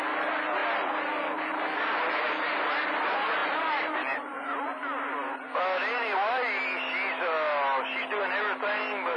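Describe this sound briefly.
CB radio receiving skip on channel 28 (27.285 MHz): voices of distant stations come through the receiver's speaker, cut off at the top like radio audio.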